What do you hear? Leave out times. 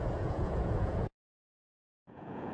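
Steady roar of Cumberland Falls, a broad river waterfall pouring over a rock ledge.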